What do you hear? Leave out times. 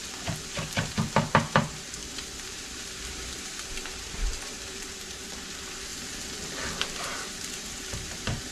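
Scrambled eggs and diced potatoes sizzling in a nonstick frying pan while a plastic spatula scrapes and chops through the eggs in quick runs of strokes.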